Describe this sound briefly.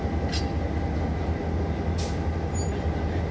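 Diesel locomotive running steadily, a low even engine hum mixed with the noise of the train moving along the track.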